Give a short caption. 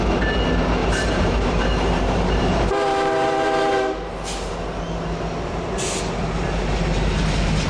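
Norfolk Southern freight train led by EMD SD70ACe diesel locomotives passing, its air horn sounding three blasts.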